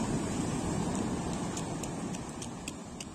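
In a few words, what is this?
ocean waves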